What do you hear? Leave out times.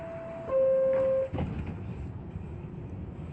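New York City subway train running slowly on elevated track, heard from inside the car.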